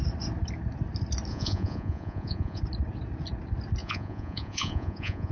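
Close-up chewing of a battered, fried cheese curd, with scattered small mouth clicks. Under it runs the low, steady hum of a car's air conditioning.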